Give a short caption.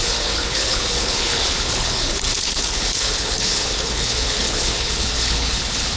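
Steady hissing noise over a low rumble.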